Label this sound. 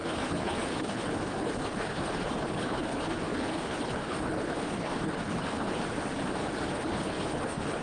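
stream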